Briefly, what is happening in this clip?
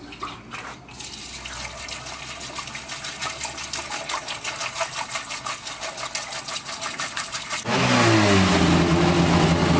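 Petrol glugging out of a jerry can through a funnel into an aluminium fuel cell, a rapid even gurgle.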